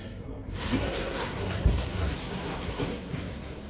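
Rustling and handling noise from a padded jacket and a hand-held camera being moved, with small clicks and a few low thumps.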